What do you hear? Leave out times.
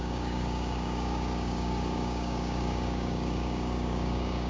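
Small portable gasoline generator running at a steady speed, an even engine hum that holds one pitch throughout.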